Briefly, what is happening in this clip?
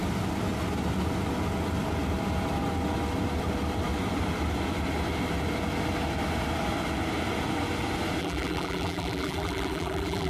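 Claas Avero 240 combine harvester working under load while harvesting oats: its engine and threshing gear make a steady, heavy drone with a faint whine on top.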